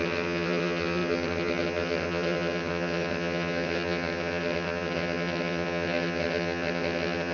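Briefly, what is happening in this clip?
JCB JS205 crawler excavator's diesel engine running steadily as the machine travels slowly on its tracks.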